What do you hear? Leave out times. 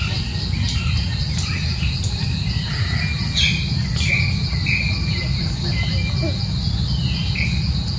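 Outdoor ambience: a steady, rapidly pulsing insect trill with many short bird chirps scattered over it, above a low steady rumble.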